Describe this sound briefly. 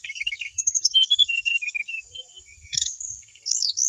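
Brown-chested jungle flycatcher singing.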